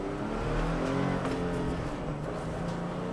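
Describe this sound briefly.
A Toyota Tacoma pickup's engine, heard from inside the cab through the Aukey DR02 dash cam's built-in microphone, as the truck accelerates from about 15 to 37 mph; the engine note climbs in pitch in steps.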